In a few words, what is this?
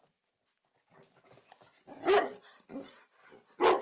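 dog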